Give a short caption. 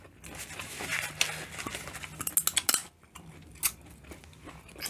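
Eating sounds of shell-on shrimp being peeled by hand and chewed, with many short sharp smacks and clicks from mouths and fingers.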